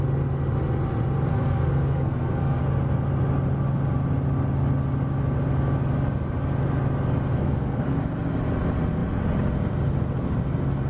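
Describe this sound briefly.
Light helicopter's engine and rotor running steadily, heard from inside the cabin as a strong, even low hum with a stack of steady overtones.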